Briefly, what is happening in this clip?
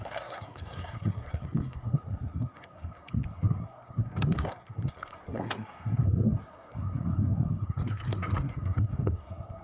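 Wind buffeting the microphone in gusty low rumbles, with shallow seawater lapping around the wading angler.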